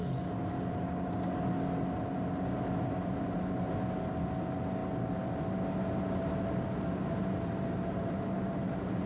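Car cruising at highway speed, heard from inside the cabin: a steady engine hum with tyre and road noise.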